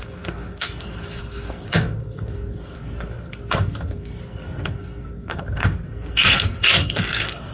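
Sparse metallic clicks and taps from a socket wrench and extension working the nut of a makeshift ball-joint puller on a Polaris Ranger 570's steering knuckle, with a louder cluster of clicks near the end.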